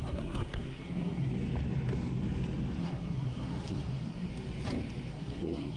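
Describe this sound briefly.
Gas furnace's draft inducer motor running with a steady low hum while the furnace sits on a three-blink fault, a pressure switch stuck open.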